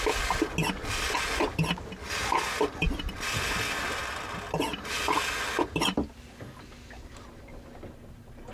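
Hand vacuum pump being worked stroke after stroke, sucking transmission fluid out of the sump to flush metal bits from the gearbox: repeated clicks with a wet sucking sound. The pumping stops about six seconds in.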